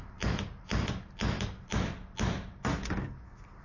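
Claw hammer striking a steel hole punch, driving it through a Hypalon rubber strip on a small cutting pad: seven sharp metallic strikes, about two a second, which stop a little under three seconds in.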